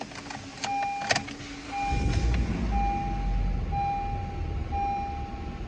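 A 2013 Honda Civic LX's 1.8-litre four-cylinder engine starts after a few clicks, catching about two seconds in and settling into a steady idle. A warning chime beeps about once a second throughout, with the driver's door open.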